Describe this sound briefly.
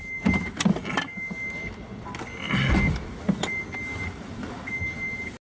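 Knocks, clicks and thuds of someone moving about in a pickup's cab with the door open, handling test equipment, with a thin steady high tone sounding on and off several times.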